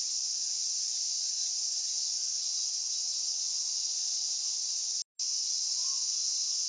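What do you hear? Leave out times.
Cicadas droning steadily at a high pitch in a summer chorus.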